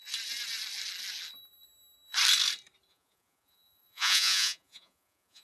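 Cordless DeWalt impact driver driving a square-drive finish screw through a post cover into wood: a run of about a second and a half with a steady high whine, then two short, louder bursts about two seconds apart.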